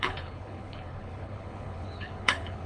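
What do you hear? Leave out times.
Stir-frying in a pan: a metal spatula clanking and scraping against the pan in irregular knocks, some ringing briefly.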